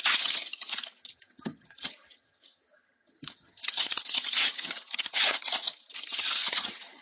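Foil trading-card pack wrappers being torn open and crinkled by hand, in two bouts of rustling with a short pause about two seconds in.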